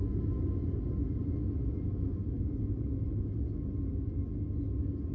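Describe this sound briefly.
Airbus A321neo turbofan engines heard from inside the cabin, spooling up.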